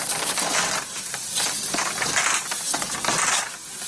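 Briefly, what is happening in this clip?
New plastic water service line being pulled through a cored hole in the foundation wall, rubbing and scraping irregularly against the hole's edge and the plastic-faced wall insulation with a crinkly rustle.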